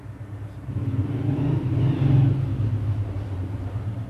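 Low engine rumble that swells about a second in, peaks around the middle and eases off again, over a steady low hum.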